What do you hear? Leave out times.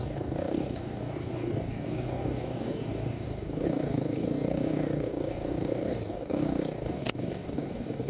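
Dirt bike engine running on and off the throttle, revs rising and falling in repeated surges, with knocks and rattles from the bike over bumps.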